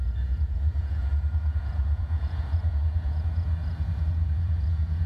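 Low, steady rumble of an approaching Union Pacific freight train's diesel locomotives.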